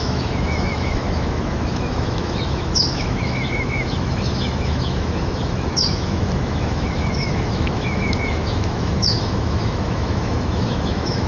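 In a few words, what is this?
bird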